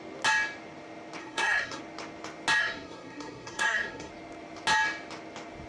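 Hammer blows on a handled top tool set on a block of red-hot steel on the anvil. There are six evenly paced strikes about a second apart, each with a short metallic ring. The hot collar stock is being driven down to shape the bottom swage.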